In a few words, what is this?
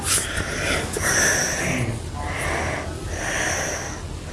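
breathing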